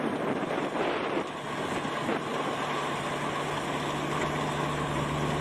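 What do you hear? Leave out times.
Shibaura tractor's diesel engine running steadily under load, driving a rotary levee builder whose spinning drum churns and throws wet mud to form a paddy bund.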